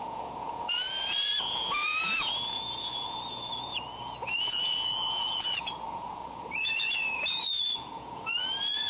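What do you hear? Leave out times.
Bald eagles at the nest giving high, piercing whistled calls in bursts.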